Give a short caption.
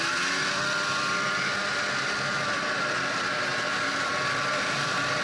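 Snowmobile engine running steadily while riding along a groomed trail.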